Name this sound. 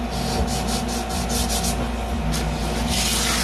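chalk pastel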